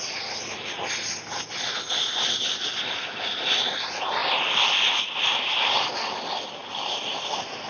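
Hand-held propane torch burning, its flame hissing steadily as it scorches the carved wood; louder around the middle, easing off near the end.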